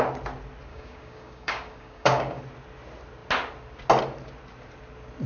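Ping-pong balls tossed at an egg carton, hitting it and the floor: seven sharp light taps, mostly in pairs about half a second apart, each a bounce that dies away quickly.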